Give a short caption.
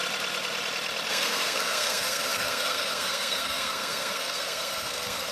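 3D-printed model IS-1 tank driving over grass: a steady mechanical running sound with a held whine, slowly fading as the tank moves away.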